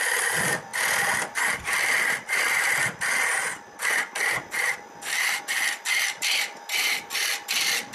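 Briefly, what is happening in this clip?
A wood lathe hums steadily as it spins a wooden cylinder.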